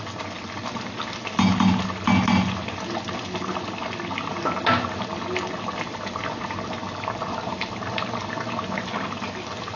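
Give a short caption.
A spoon stirring soft, wet khichuri in an electric cooker pot over a steady simmer.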